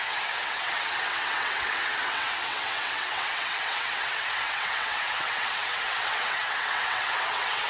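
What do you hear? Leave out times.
Loud, steady hissing noise like TV static, even and unchanging, with no pitch or rhythm.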